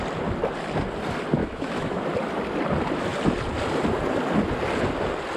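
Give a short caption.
Rushing river water as an inflatable kayak runs a channel through a small class 1–2 rapid, with wind on the microphone.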